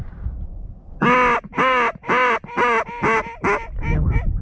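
A run of about nine loud, nasal mallard-hen-style quacks starting about a second in. The first quacks are drawn out, and the later ones come shorter, quicker and fainter, like a descending hen mallard call.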